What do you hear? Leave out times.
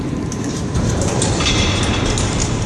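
Metal clinks and clanks of climbing hardware against a steel ladder as someone climbs inside a wind turbine tower, over a low steady rumble.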